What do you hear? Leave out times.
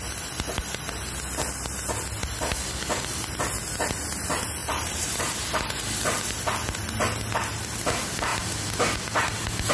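Steady hiss of a water jet from a garden-hose spray nozzle striking wet concrete, scouring off algae and grime, with water spattering off the surface.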